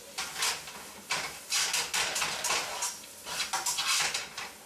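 A spatula scraping and knocking against a frying pan as onions and shredded carrots are stirred while they sauté. The strokes come irregularly, two or three a second.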